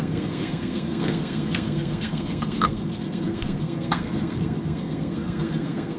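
Hands rubbing together with alcohol hand rub during hand hygiene: a soft rubbing with a few faint ticks, over a steady low room hum.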